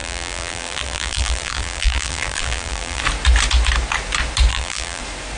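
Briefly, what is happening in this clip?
Computer keyboard typing.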